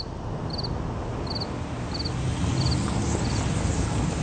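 Cricket chirping: six short pulsed chirps, evenly spaced about two thirds of a second apart, growing fainter and stopping about three and a half seconds in, over a faint steady hiss and low rumble.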